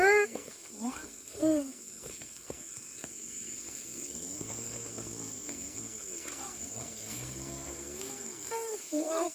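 A young child's high voice speaks in short phrases, with quieter, lower voicing in the middle stretch. A faint steady high-pitched whine runs underneath.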